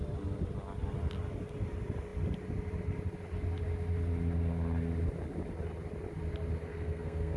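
Airplane engine running steadily, a constant tone over a low rumble.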